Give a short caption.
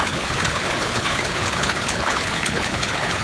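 Hail pelting down hard with rain: a steady hiss dotted with many sharp ticks of hailstones striking hard surfaces.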